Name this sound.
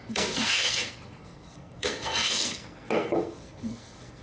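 hand plane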